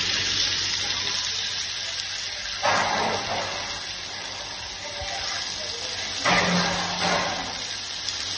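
Marinated pomfret sizzling steadily in oil in a hot grill pan, with two brief louder swells of sizzle about a third and two-thirds of the way through.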